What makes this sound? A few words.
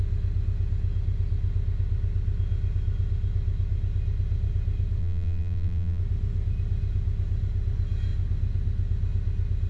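car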